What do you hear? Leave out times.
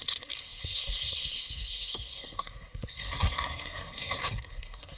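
Underwater sound of a scuba diver working on a boat hull: long stretches of hissing and bubbling from the diver's breathing and scrubbing over a low rumble.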